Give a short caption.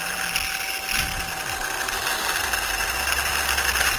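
Brushless electric motor and propeller of a radio-controlled Cessna model running, a steady whine with rushing air.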